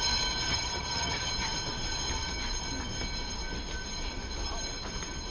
Hsinchu Station, Hsinchu City - Walking in the station
From the station platform, Through the underground road, Walk to the station exit